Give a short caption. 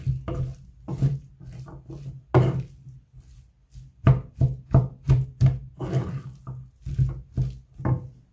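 Wooden spatula stirring and turning minced meat and diced vegetables in a non-stick frying pan.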